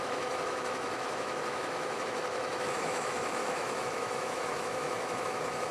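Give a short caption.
Milling machine running a 1/4-inch end mill that is cutting a slot in a 5/8-inch round metal workpiece: a steady hum of cutting and spindle with a few constant tones, holding at one level, as the cutter takes a pass about 100 thousandths deep.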